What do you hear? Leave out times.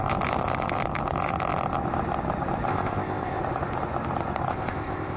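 Motorcycle engine running under way with wind and road noise.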